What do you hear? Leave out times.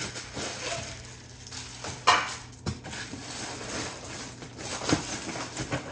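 Unpacking noises: cardboard box flaps and plastic wrapping rustling, with scattered knocks as a stainless steel steamer pot is handled and lifted out of its box.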